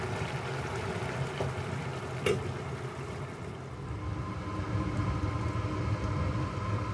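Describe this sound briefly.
Steady low hum and rumble from kitchen equipment.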